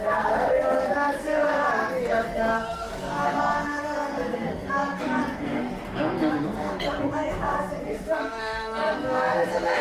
Pashupatinath, Kathmandu, Népal - Chant de femmes